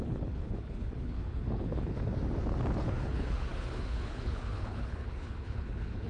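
Passenger train running at speed, heard from inside the carriage by an open window: a loud, steady rumble of the wheels on the rails mixed with rushing air, swelling a little around the middle.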